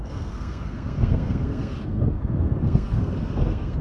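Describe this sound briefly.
City street ambience at a busy crosswalk: steady traffic rumble with people passing on foot.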